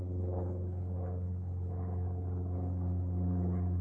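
Steady low drone of a Boeing 787-9 airliner flying high overhead, a continuous hum with a slight waver that slowly grows louder.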